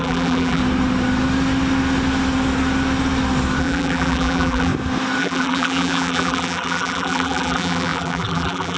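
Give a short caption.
Diesel engines of heavy earthmoving machines running: a dump truck backing up and raising its tipper body to unload soil, with an excavator and bulldozer working alongside. A steady engine hum fades out and returns a few times over the engine noise.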